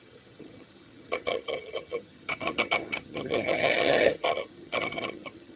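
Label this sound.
pencil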